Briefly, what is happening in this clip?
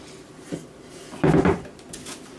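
Kitchen dishes and utensils being cleared and set down on a counter or in a sink.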